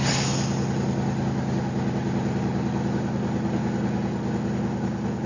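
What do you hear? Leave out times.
Car engine and road noise heard inside the moving car.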